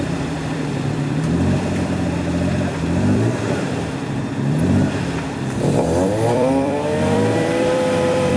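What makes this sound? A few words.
car engines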